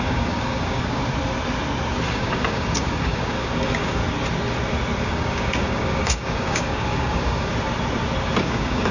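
A handful of short, sharp metal clinks from a steel babbitting jig and hand tools being worked, the loudest about six seconds in, over steady shop noise.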